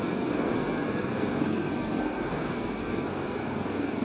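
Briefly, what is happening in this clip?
MH-53E Sea Dragon helicopters, their three T64 turboshaft engines and seven-blade main rotors, making a steady heavy drone that grows louder as they come closer.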